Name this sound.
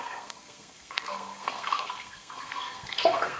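bathtub water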